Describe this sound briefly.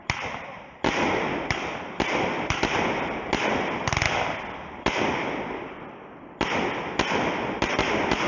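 Fireworks going off in quick succession.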